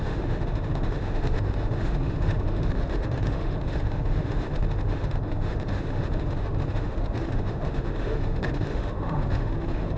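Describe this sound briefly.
Steady road and driving noise inside a car cruising on a highway, heard through a dashcam with a lot of vibration noise: mostly an even low rumble.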